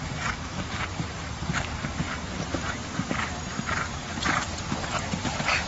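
Hoofbeats of a Thoroughbred mare cantering on a sand arena: a run of soft, irregular thuds a few times a second.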